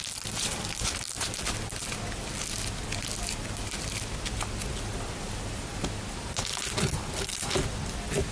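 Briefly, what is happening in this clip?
Fluffy slime stretched and squished by hand, crackling with clusters of tiny pops and tearing sounds as it pulls apart.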